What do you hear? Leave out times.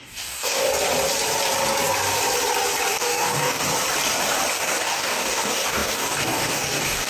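Water running steadily into a container, filling dogs' water bowls.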